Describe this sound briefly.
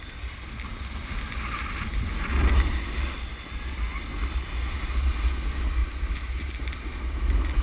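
Snowboard sliding over packed snow.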